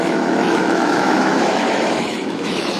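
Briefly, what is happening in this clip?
Several racing lawn mowers' small engines running hard, their pitch rising and falling over and over as the mowers go past and ease off for the turns.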